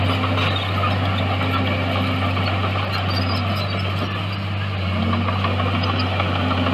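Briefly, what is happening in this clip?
Heavy diesel earthmoving machinery running under load: a steady low engine drone with a higher engine note that dips and recovers again and again.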